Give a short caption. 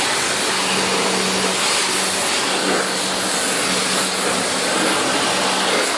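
Electric pressure washer running and spraying, a steady motor hum under a loud hiss of water.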